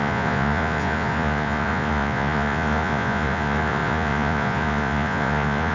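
Semi-truck diesel engine idling steadily, a low, even rumble.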